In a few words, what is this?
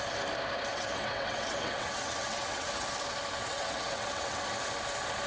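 lathe filing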